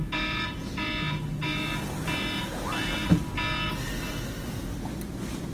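A wake-up alarm beeping in an even pattern, seven beeps about two-thirds of a second apart, stopping a little over three and a half seconds in. Soft rustling of bedding follows.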